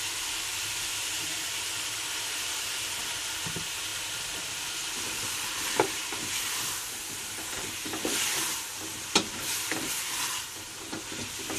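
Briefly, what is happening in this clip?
Chayote strips sizzling as they fry in a hot pan.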